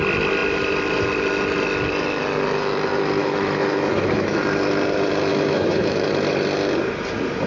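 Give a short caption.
Stainless-steel colloid mill running steadily, its motor and grinding rotor milling peanuts fed from the hopper into paste.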